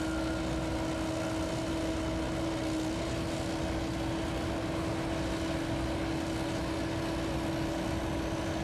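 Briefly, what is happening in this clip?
CAT 308E2 mini excavator's diesel engine running steadily as the machine works its boom and tilting bucket. A steady hum holds one pitch throughout.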